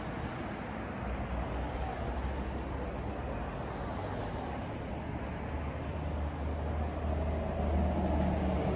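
Road traffic over a steady outdoor background, with a vehicle's engine hum growing louder in the last few seconds as it approaches.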